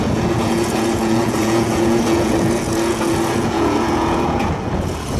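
Demolition derby truck engines running loudly, one held at steady high revs for about four seconds.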